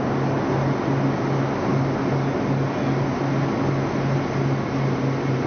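Steady roar of jet engines and rushing air inside the cabin of a Boeing 727 parabolic-flight aircraft, with a low hum that swells and fades about one and a half times a second.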